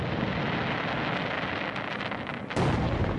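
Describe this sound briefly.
Aerial firework shells bursting in a display.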